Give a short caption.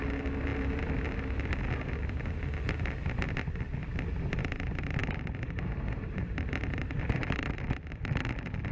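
Polaris RZR XP 1000 side-by-side's parallel-twin engine running steadily under way, its pitch rising and falling with the throttle now and then. Frequent short knocks and rattles from the vehicle going over rough ground.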